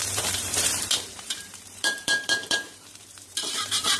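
Egg omelette sizzling in hot oil in a wok, broken about two seconds in by a quick run of about five sharp clinks of the spatula against the wok, one ringing briefly. The sizzle drops away for a moment and comes back near the end.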